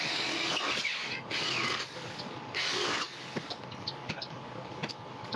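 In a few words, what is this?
drill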